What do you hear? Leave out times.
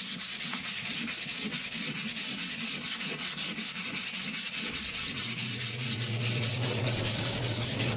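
Hand sanding a hickory hammer handle with 150-grit sandpaper.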